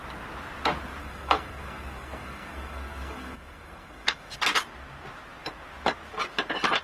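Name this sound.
drill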